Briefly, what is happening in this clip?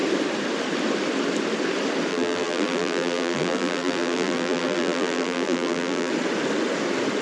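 River water rushing steadily, the even noise of a fast-flowing salmon river.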